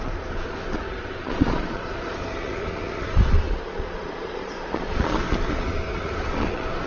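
Dirt bike engine running at low speed, its low drone dipping briefly about halfway through, with a couple of thumps, about one and a half and three and a half seconds in.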